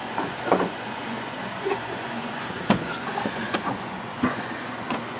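Ford Focus ST's hard plastic intake air duct being worked back into place by hand, giving a handful of scattered sharp plastic clicks and knocks over a faint steady hum.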